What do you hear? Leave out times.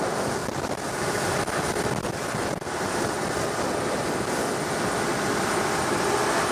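Longtail boat engine running steadily, an unbroken drone with no let-up in pace.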